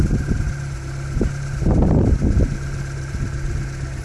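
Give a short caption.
Small narrow-gauge locomotive's exposed engine running steadily at a low, even speed, with irregular louder rumbling bursts now and then.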